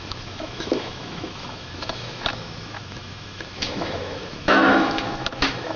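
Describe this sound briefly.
A cat close to the microphone making small chewing and clicking noises.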